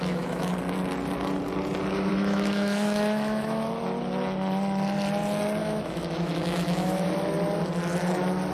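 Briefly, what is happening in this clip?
Chevrolet Opala race cars passing on the circuit, their engines accelerating hard. The pitch climbs and drops back over and over as the cars shift up through the gears, one car after another.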